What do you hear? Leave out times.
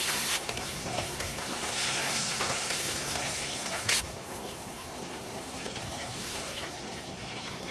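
A whole spice-coated fish frying in hot oil in a pan, sizzling steadily.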